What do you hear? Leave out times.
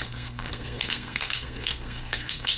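Vinyl transfer sheet and its paper backing crinkling and crackling in quick, irregular sharp crackles as the backing is peeled off and the sheets are handled.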